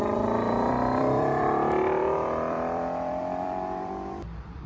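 Ford Mustang accelerating away, its engine note climbing steadily for about four seconds. It cuts off abruptly and a quieter low rumble follows.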